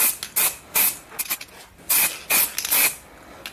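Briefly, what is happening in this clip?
Hand sanding of hardened filler on a cast-iron frame with a folded piece of sandpaper: many quick, scratchy back-and-forth strokes.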